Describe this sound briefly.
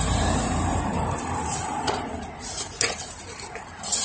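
Gutter guard brush on an extension pole scraping along the gutter guard mesh and shingles, pushing off clumps of dry pine straw: repeated strokes of scraping and rustling with many short clicks.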